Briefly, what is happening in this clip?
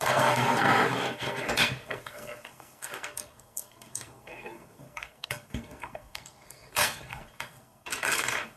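Plastic K'nex rods and connectors clicking as they are snapped together and set down on a wooden table, in scattered, irregular clicks and knocks.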